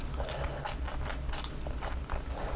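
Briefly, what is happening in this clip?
Chewing and biting of spicy chicken fried rice and gravy-coated chicken, eaten by hand. Many short mouth clicks follow one another.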